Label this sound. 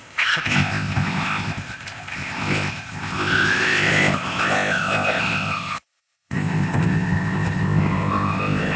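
motorcycle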